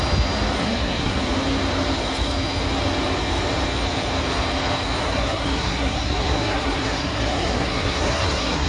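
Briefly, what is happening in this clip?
Airbus A321neo's jet engines running at low power on the ground: a steady noise with a faint, thin high whine.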